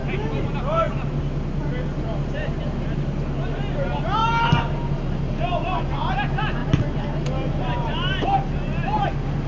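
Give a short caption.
Scattered shouts and calls of soccer players on an open pitch over a steady low hum.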